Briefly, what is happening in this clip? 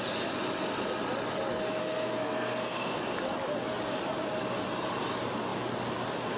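Jet aircraft engines running on an airport apron: a steady rushing noise with a thin high whine held throughout and a low hum underneath.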